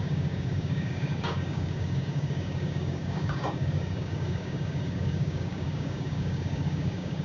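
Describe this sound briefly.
Steady low machine hum, like an engine or large motor running, with a few light metallic clicks from hand tools on the engine block.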